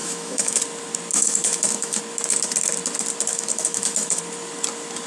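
Typing on a computer keyboard: a quick, irregular run of keystrokes that stops about four seconds in, over a faint steady hum.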